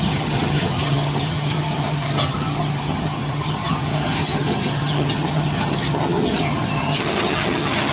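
Aluminium foil crinkling in scattered short crackles as hands press and fold it around a whole fish on a wire grill rack.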